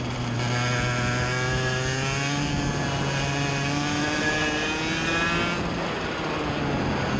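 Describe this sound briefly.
Mini Rok kart's 60cc two-stroke engine heard onboard at racing speed.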